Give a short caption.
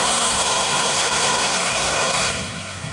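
Off-road tube-frame buggy's engine revving hard under load as it climbs a dirt mound with its wheels spinning.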